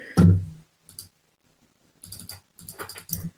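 A short low thump about half a second in, then faint, irregular clicking at a computer keyboard and mouse, in small clusters over the second half.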